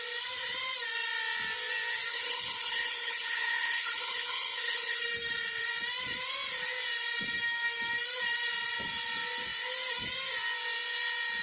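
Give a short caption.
Small coaxial copter's electric motors and propellers whining steadily in hover.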